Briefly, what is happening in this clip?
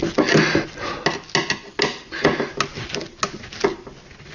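Irregular light clicks and knocks as bolts are tightened down from inside a motorcycle top case, a hand tool and fingers knocking against the case.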